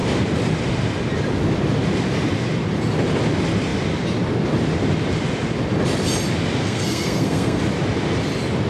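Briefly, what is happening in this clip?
Freight train cars rolling steadily across a railroad bridge: a continuous loud rumble of steel wheels on rail, with scattered clicks over the rail joints and a few brief high wheel squeals.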